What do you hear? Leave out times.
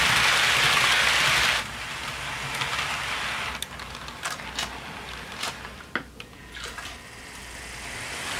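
HO scale model freight trains rolling on sectional track: a steady hissing rattle of metal wheels on the rails with the motors' hum beneath, louder as cars pass close.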